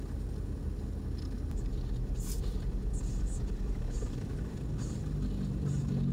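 Low, steady rumble of a car heard from inside the cabin in slow traffic, with faint scattered clicks and ticks. A low hum grows louder near the end.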